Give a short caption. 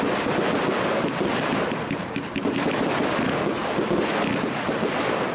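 Two Zena NR.1 fireworks fired together.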